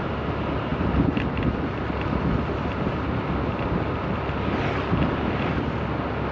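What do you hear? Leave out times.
Wind rushing over the phone microphone while riding a motor scooter, over the scooter's steady engine and road noise. A few stronger gusts come and go.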